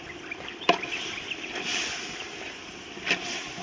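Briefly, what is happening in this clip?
Duck curry cooking in an aluminium pot over a wood fire: a low steady hiss with a few sharp clicks.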